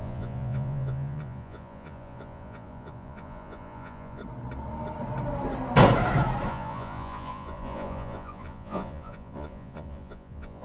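Car turn signal ticking steadily inside the cabin, under engine and traffic noise. About five and a half seconds in comes one loud collision impact, a crash with a ringing, rattling tail that dies away over a second or two.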